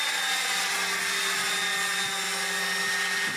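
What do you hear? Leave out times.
Electric 1:10 scale RC helicopter in flight: a steady high-pitched whine from its motor and rotor drive over the rush of the rotor blades.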